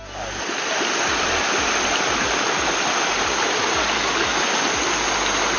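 Shallow stream of water rushing over algae-covered rock: a steady rush of running water that fades in just after the start and fades out near the end.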